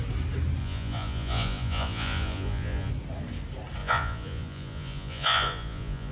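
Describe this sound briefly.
Kitchen knife chopping vegetables on a wooden cutting board.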